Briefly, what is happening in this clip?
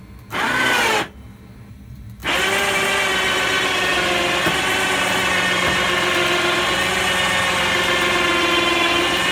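Home-built remote-control snowblower running.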